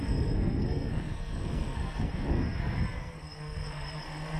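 A 3D-printed tricopter's motors and propellers buzzing as it flies close by, with wind buffeting the microphone as a gusty rumble. About three seconds in the rumble eases and the propellers' steady hum comes through clearly.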